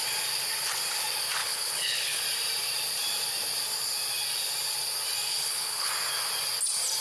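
Steady high-pitched drone of forest insects, with two or three short, sharp high calls about seven seconds in.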